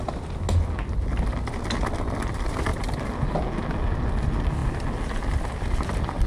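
Mountain bike rolling downhill over a rough track: a steady crackling rush of the tyres, with scattered sharp clicks and rattles from the bike and a low rumble of wind on the microphone.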